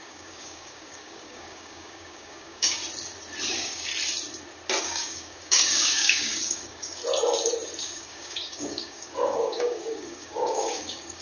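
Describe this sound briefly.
Slabs of steamed besan dough deep-frying in hot oil in a metal kadhai, sizzling.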